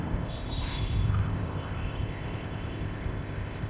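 Urban road traffic: a steady low engine rumble and hum with general traffic noise, and a brief faint high tone about half a second in.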